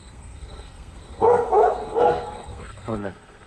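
A dog barking, three or four short barks starting a little under one and a half seconds in, over a faint low rumble and a faint, repeated high-pitched chirp.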